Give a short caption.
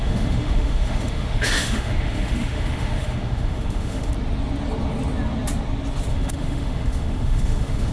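Steady low rumble of a bus's engine and tyres heard from inside the moving bus as it drives through a road tunnel.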